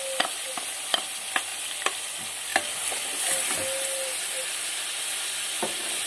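Chicken pieces sizzling in hot oil in a metal pot, with a steady hiss, as ginger-garlic paste is stirred in with a wooden spatula. Sharp knocks of the spatula and plate against the pot come about twice a second over the first three seconds, with one more near the end.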